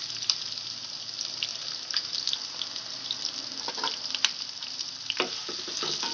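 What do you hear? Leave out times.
Sliced onions sizzling in hot oil in a kadai, with scattered crackles and a wooden spatula scraping and stirring them.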